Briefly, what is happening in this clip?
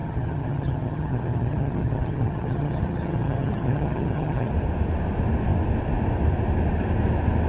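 Steady rumble of an approaching freight train hauled by a VL11M6 electric locomotive, growing steadily louder.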